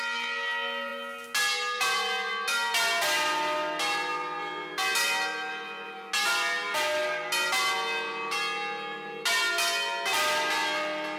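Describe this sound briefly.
A peal of five church bells in E-flat, cast by Achille Mazzola of Valduggia in 1951, heard from inside the bell chamber.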